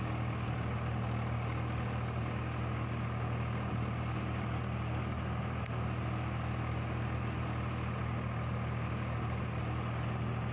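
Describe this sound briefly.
Swaraj 735 XT tractor's three-cylinder diesel engine running steadily at road speed while pulling a loaded trolley, heard from the driver's seat. The engine note holds even, with no change in revs.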